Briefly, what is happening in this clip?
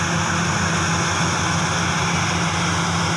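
Diesel engines of a crawler bulldozer and a Komatsu hydraulic excavator running steadily at working revs, with a high whine that slowly slides down and back up in pitch.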